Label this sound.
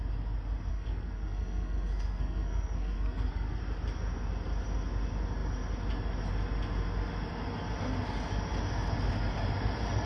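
train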